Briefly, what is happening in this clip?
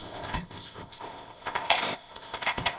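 Chimney inspection camera and its push rod scraping and knocking against the creosote-coated flue walls as they move through the flue.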